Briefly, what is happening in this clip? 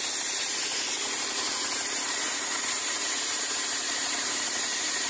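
Diesel-powered circular saw ripping a timber beam lengthwise: the engine runs steadily under load while the blade cuts with a constant high-pitched whine.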